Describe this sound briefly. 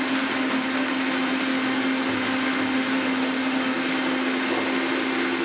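Countertop blender running continuously, puréeing fresh mango and soaked dried mango into a thick filling.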